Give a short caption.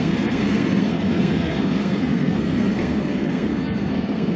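Freight train of tank wagons rolling past at speed: a steady, loud rumble of wheels on rails.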